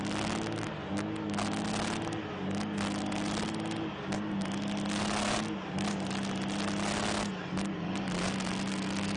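Big rig's Cummins Signature diesel engine running loudly, its note steady with small shifts in pitch.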